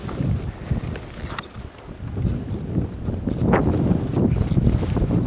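Wind buffeting the microphone of a camera carried by a skier moving downhill, growing louder about halfway through, with a few short scraping sounds.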